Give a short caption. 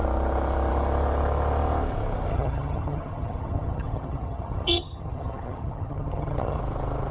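Yamaha sport motorcycle's engine running steadily under way.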